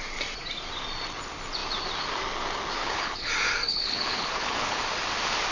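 Breath blown into a smouldering tinder bundle holding burning horse's hoof fungus, a soft rushing hiss that swells into a stronger blow about three seconds in, as the tinder is coaxed toward flame. Faint bird chirps sound in the background.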